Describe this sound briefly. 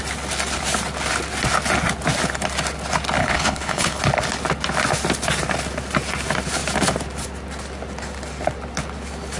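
Kraft paper mailing envelope being handled: paper rustling and crinkling with scattered small taps and clicks as it is smoothed, opened and its flap worked.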